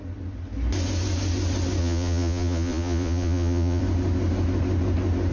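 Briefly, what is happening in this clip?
Ford Mustang's engine and exhaust running with a deep, even pulsing rumble.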